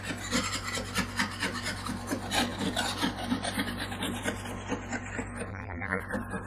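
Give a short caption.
Metal spatula scrapers scraping and chopping coffee mixture as it freezes into flakes on a stainless-steel ice-cream-roll cold plate: a continuous run of rasping scrapes and sharp taps of steel on steel, over a low steady hum.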